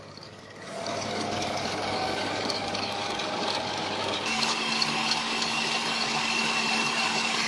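Electric stand mixer running, its dough hook kneading pizza dough in a stainless steel bowl. The motor starts up about half a second in and runs steadily, with a steady whine added about halfway through.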